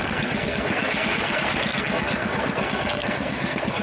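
An engine idling close by, a steady low chugging at about ten beats a second.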